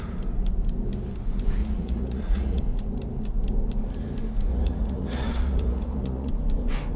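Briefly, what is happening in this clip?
Clock ticking steadily, with a low drone slowly rising in pitch underneath it.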